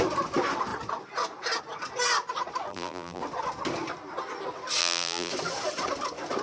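A flock of chickens clucking and calling together, many short overlapping calls. About five seconds in, a brief burst of hissing or rustling noise rises over the calls.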